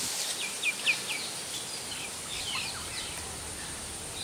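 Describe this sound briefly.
Small birds chirping in short, high, downward-sliding notes.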